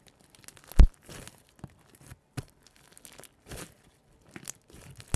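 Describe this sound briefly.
Slime being squeezed and worked by hand, a dense run of wet crackles and pops as air bubbles trapped in it burst.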